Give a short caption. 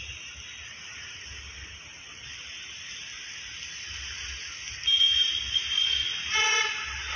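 Background road traffic with vehicle horns honking.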